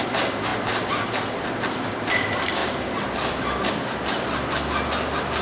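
Hand saw cutting through the leg of a sculpture, in a steady run of back-and-forth strokes, about two to three a second.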